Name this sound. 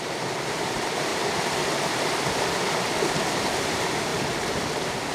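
river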